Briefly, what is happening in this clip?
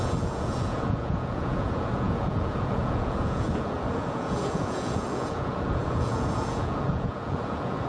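Tobu Skytree Line local electric train running on the track, heard from the front cab.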